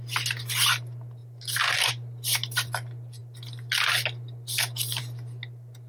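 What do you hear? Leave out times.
Paper and cardstock pages of a handmade junk journal being turned by hand: irregular dry rustles and page flaps, a few louder flips among them. A steady low hum runs underneath.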